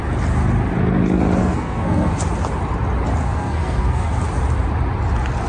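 Steady low outdoor rumble of road traffic, with a passing vehicle's engine swelling and fading about one and a half seconds in.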